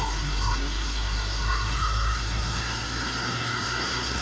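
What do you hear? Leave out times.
LDV G10 petrol van driving, with a steady engine and road drone.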